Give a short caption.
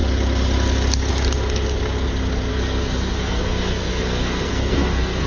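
Car engine idling as the car creeps slowly forward, a steady low rumble with a few faint clicks.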